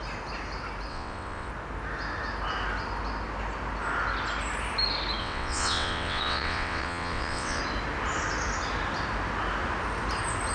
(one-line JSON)
{"title": "Maintenon, France - Crows war", "date": "2016-12-24 17:30:00", "description": "In this private wood, nobody is going and crows are living. Every evening, they talk about their day, it makes very noisy screams you can hear every winter early on the evening (something like 5 PM). I put a microphone in the forest and went alone in the kindergarden just near. At the beginning of the recording, a blackbird sing very near the recorder. A plane is passing by and after, the crows make war, as every evening. This is christmas and there's a lot of cars driving the small street called rue Thiers.", "latitude": "48.59", "longitude": "1.58", "altitude": "110", "timezone": "GMT+1"}